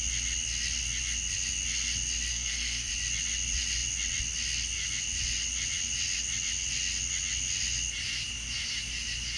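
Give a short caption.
Chorus of night insects trilling steadily in a fast pulsing rhythm at two high pitches.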